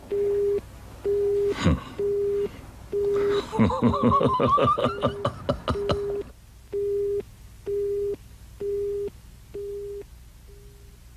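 Telephone busy tone through a handset, a single low beep repeating about once a second: the other end has hung up. From about three and a half to six seconds in, a man laughs loudly in a quick run of bursts over it.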